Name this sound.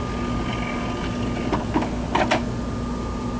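stereo buttons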